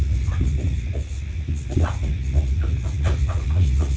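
Dry-erase marker writing on a whiteboard: a run of short, scratchy strokes, over a low steady hum.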